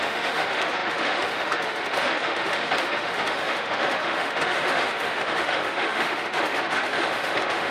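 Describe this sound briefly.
Heavy downpour: dense, steady rain beating on the glass and body of a vehicle, heard from inside it.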